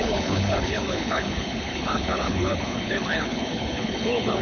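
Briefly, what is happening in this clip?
Business jet's rear-mounted turbofan engines running steadily nearby with a constant whine, under a man's voice.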